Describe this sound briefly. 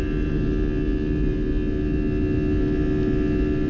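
Airbus A320 jet engines at takeoff thrust, heard from inside the cabin over the wing: a loud, steady roar with several droning tones on top, through the takeoff roll and liftoff.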